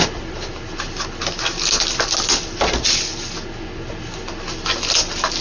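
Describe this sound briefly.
Hands handling and opening a cardboard trading-card box: scattered short rubs, scrapes and taps of cardboard sliding and being set down on a table.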